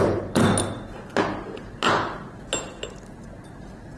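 Black cardamom pods being cracked open by hand to free the seeds: about six sharp knocks, each with a brief ring, over the first three seconds.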